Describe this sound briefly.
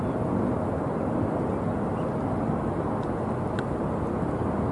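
Steady low rumble of a distant jet airliner on approach, mixed with outdoor background noise.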